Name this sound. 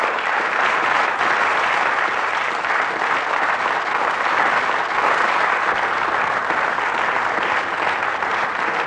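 applause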